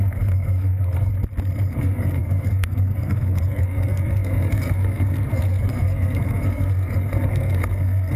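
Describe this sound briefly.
Loud, steady low rumble of a bicycle riding over wet pavement, picked up through a seat-post-mounted GoPro Hero 2: road vibration and tyre noise carried up through the mount.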